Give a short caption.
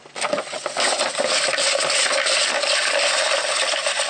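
A hand stirring through folded paper slips in a plastic bowl under a sheet of paper: a busy rustling and crackling, with the slips clicking against the bowl.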